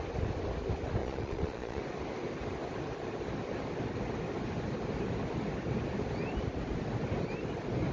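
Gulf surf washing onto the beach, heard as a steady rushing noise, with wind rumbling on the microphone. Two short rising chirps come a little past the middle.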